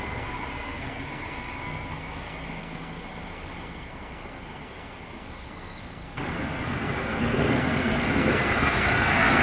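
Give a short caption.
An Endeavour diesel railcar set running past and fading away.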